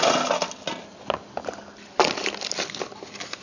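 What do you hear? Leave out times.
Crushed jackfruit seeds and their dry papery skins scraped and shuffled by hand across a dry palm-leaf sheath.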